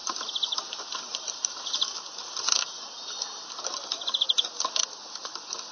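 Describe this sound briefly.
Greenfinches pecking at peanuts in a mesh-bag feeder: irregular sharp tapping clicks of beaks on shells and netting, with short high chirps now and then.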